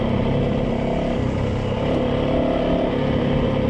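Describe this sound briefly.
Yamaha dirt bike's single-cylinder engine running as the bike is ridden along a dirt trail, its pitch rising and falling in steps with throttle and gear changes.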